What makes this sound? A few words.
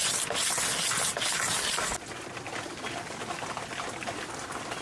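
goat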